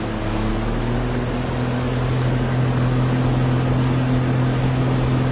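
A vehicle engine running steadily as it drives through deep floodwater, its hum shifting slightly in pitch about half a second in. Over it is a constant wash of rushing, churning water.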